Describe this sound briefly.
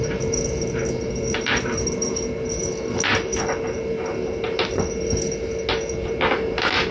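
Handling noise: a few light clicks and small rattles as hands work a string of mini Christmas light bulbs and a beaded bracelet against a sweater.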